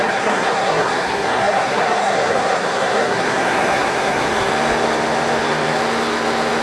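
Milling machine running with a 7/16-inch end mill cutting a slot in a metal plate: a steady machine hum and cutting hiss with a constant tone.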